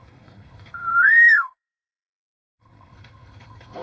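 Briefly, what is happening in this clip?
Black-naped oriole calling.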